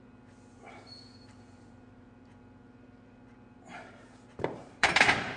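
A faint steady hum, then near the end a run of loud, sharp clanks as iron dumbbells are set back onto a metal dumbbell rack.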